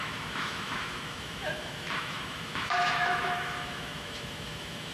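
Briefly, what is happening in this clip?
Tennis balls being struck and bouncing.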